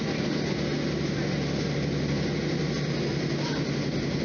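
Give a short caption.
Mercedes-Benz OF-1724 bus's diesel engine running steadily under way, heard from inside the cabin along with road and body noise: a steady low drone whose pitch shifts slightly.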